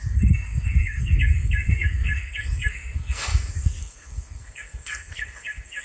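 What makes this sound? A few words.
phone handling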